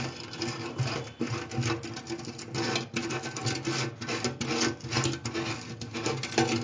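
Stainless steel kitchen sink strainer being unscrewed by hand: irregular scraping and clicking of metal on metal as its centre screw and nut turn, over a steady low hum.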